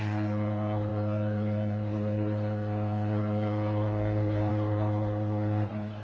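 Cruise ship's horn sounding one long, steady, deep blast that stops abruptly near the end.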